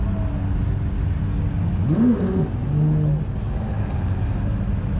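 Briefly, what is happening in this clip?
Car engines running in slow street traffic, a steady low rumble.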